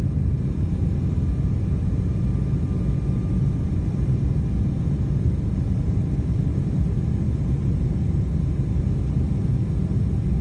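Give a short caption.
Jet airliner cabin noise in flight, heard from inside the cabin: a steady low rumble of engines and airflow, with a faint thin whine that comes and goes.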